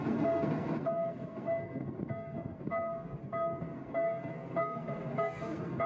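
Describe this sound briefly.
Panama Canal electric towing locomotive (mule) running along its rail track beside the lock.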